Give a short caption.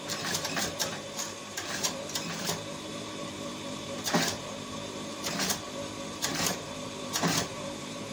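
Emel industrial sewing machine stitching in short stop-start runs, with a steady motor hum between the runs.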